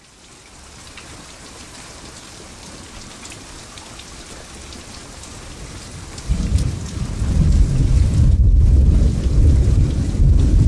Lakewood Village Park, Grove OK
Grove, Oklahoma thunder and chimes.
OK, USA